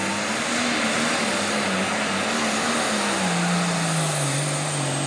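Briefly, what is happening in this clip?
International Harvester Light Pro Stock pulling tractor's turbocharged diesel engine running hard under the load of the weight-transfer sled, its note wavering.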